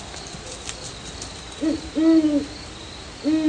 Soundscapes > Nature
Great horn owls 08/04/2023
Great horn owl
ambiance, birds, country, field-recording, great-horn-owl, nature, south-spain